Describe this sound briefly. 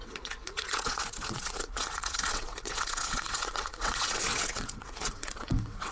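Foil wrapper of a Bowman Draft baseball card pack being torn open and crinkled in the hands: an irregular run of crackles and rips, with a couple of soft knocks.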